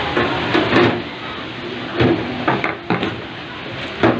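Side panel being fitted onto a desktop computer case: a series of sharp clacks and knocks as it is set down and pressed into place, the loudest about a second in and again near the end.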